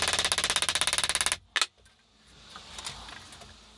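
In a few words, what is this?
drill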